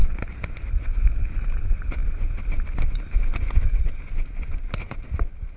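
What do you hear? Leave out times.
Downhill mountain bike rolling over a dirt forest trail: tyres on dirt with a steady rumble, and the chain and frame rattling with many small knocks over bumps.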